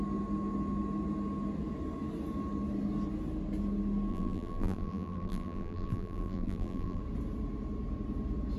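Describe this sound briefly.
ZiU-682V trolleybus running, heard from inside the cabin: a steady hum and a higher steady whine over road rumble, with a few faint clicks and rattles.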